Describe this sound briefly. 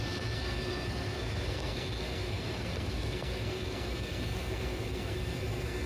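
Steady low rumble and hiss of trains at a railway station, with a faint steady hum and no distinct wheel clacks.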